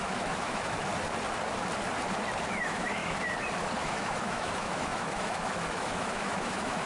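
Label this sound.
stream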